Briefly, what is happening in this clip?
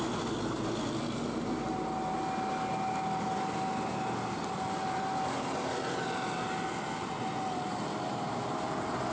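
Heavy diesel trucks passing close by one after another, engines running, with road traffic behind.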